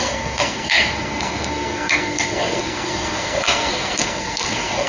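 Scattered small sharp plastic clicks and taps, about seven in all, as a stiff Play-Doh tub lid is pried off and the tub handled.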